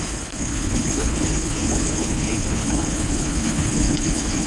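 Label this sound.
motor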